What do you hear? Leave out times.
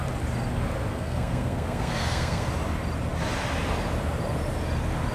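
Double-stack container train rolling past: a steady rumble of freight cars on the rails.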